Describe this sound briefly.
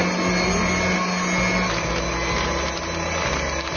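Maspion electric hand mixer running steadily.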